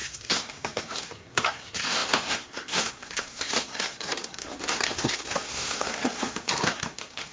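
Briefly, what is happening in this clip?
Cardboard shipping box being torn open by hand: packing tape peeling and cardboard flaps scraping, crackling and tearing in irregular bursts.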